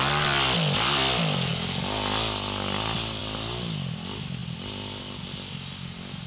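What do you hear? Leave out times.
2009 Yamaha YZ250F's single-cylinder four-stroke engine revving as the dirt bike is ridden, its pitch rising and falling with the throttle and gear changes.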